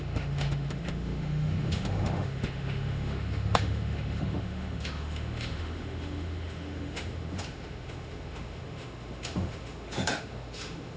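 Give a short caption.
Close-miked chewing of a mouthful of food with the mouth closed, with wet mouth clicks and smacks scattered throughout.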